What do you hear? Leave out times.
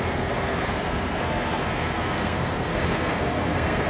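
A freight train moving through a rail yard.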